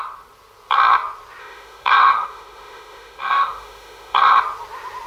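Common raven (Corvus corax) calling: six short calls, about one a second.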